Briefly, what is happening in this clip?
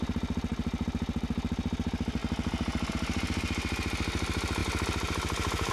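A 2008 Suzuki DR-Z400SM's single-cylinder four-stroke engine idles steadily through a Yoshimura RS2 exhaust.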